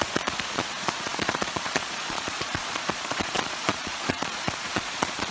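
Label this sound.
rain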